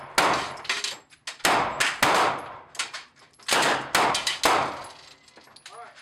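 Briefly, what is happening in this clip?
Thompson submachine gun in .45 ACP firing on full auto in a long run of short bursts, a few shots each, one burst after another. The shots ring and echo off the hard walls of the indoor range.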